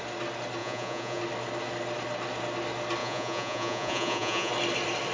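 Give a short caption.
Drill press running, its twist bit cutting into a steel plate held in a drill press vise: a steady motor hum under the grinding of the cut.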